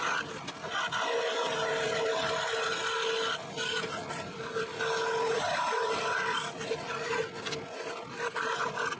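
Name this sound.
scroll saw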